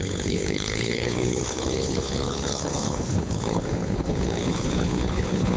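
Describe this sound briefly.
Vehicle engine and road noise while driving, a steady low rumble.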